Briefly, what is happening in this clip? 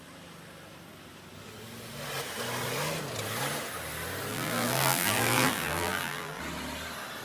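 Off-road 4x4 engine revving up and down repeatedly under load, its pitch rising and falling in quick surges.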